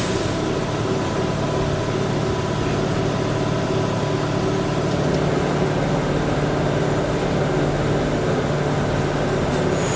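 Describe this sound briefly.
Mark VI patrol boat's engines droning steadily under way.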